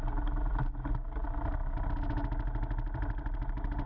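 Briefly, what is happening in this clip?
Motorcycle engine running steadily as the bike rides along a dirt road, heard from a camera mounted on the bike, with frequent short knocks from the rough surface.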